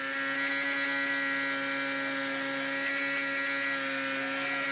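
Car engine running with no oil, held at steady high revs with an unchanging pitch while it is run to destruction.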